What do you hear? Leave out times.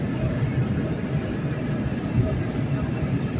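Steady engine hum and road noise heard from inside a moving vehicle cruising on the highway.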